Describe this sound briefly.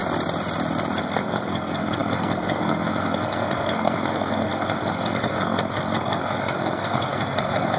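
Lycoming R-680 nine-cylinder radial aircraft engine running steadily on a test stand, turning its propeller.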